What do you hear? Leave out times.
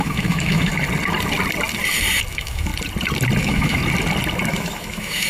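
Scuba diver breathing underwater through a regulator: slow breaths in and out.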